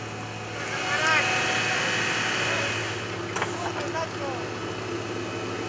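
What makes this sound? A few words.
paving machinery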